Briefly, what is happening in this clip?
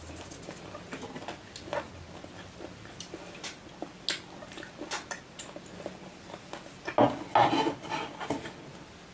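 Close-up eating sounds of fried chicken eaten by hand: soft chewing and small scattered clicks and squelches as fingers pull the meat apart.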